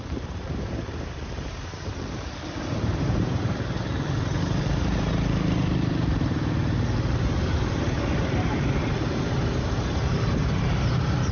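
Street traffic: motor vehicle engines running close by, growing louder about two and a half seconds in.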